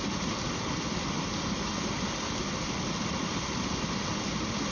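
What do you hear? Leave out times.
Water splashing steadily onto the surface of a garden lily pond, an even rushing hiss with a low steady hum underneath.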